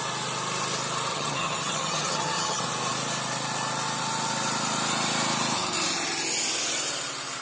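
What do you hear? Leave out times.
Neva MB-2 walk-behind tractor's engine running under load, driving a Zarya rotary mower through tall grass and weeds.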